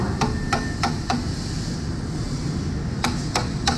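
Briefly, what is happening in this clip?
Hammer striking a wood chisel as it cuts a notch into a large timber beam.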